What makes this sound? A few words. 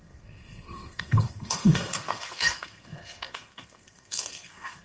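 knife and cutlery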